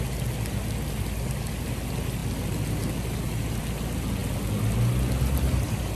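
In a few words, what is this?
4x4 engine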